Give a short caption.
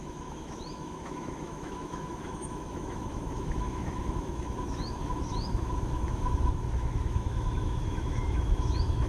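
Morning outdoor ambience: many short, quick bird chirps over a steady high tone.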